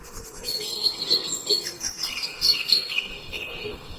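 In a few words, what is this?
songbird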